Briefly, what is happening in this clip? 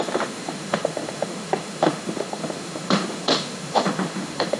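Irregular small clicks, scrapes and rattles of hand work on car parts.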